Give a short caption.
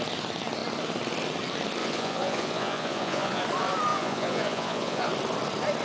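Small mini bike engines buzzing as the bikes ride past, mixed with crowd chatter.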